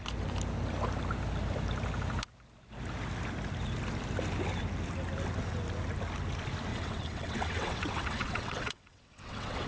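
Steady beach ambience: a low wind rumble on the microphone over a wash of surf. It cuts out briefly twice, each time just after a sharp click.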